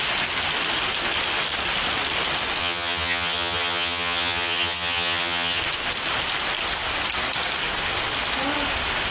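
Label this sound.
rain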